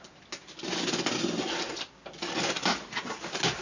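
Packing tape on a cardboard box being split with a pen tip, a scratchy tearing that runs about a second. Then the cardboard flaps are pulled open, with rustling and two sharp knocks near the end.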